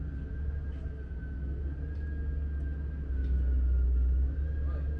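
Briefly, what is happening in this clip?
Railway station platform ambience: a heavy low rumble with a steady high-pitched whine that wavers slightly in pitch.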